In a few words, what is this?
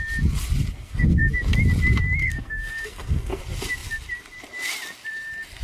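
whistle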